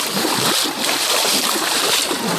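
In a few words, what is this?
wading footsteps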